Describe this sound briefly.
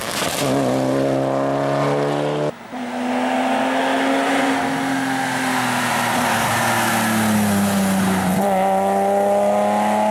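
Race car engines at full throttle on a hill climb, revving up through the gears with sharp drops in pitch at each upshift.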